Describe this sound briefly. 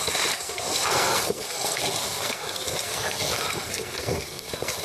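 Electric mountain bike rattling and clattering over rough dirt trail, picked up by a camera on the handlebars: a dense, continuous jangle of the steel front fork, frame and loose cables.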